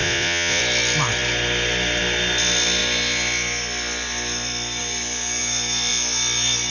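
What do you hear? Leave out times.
Radial arm saw running steadily and crosscutting a wooden board, with the blade's cutting noise over the motor's hum for most of the run.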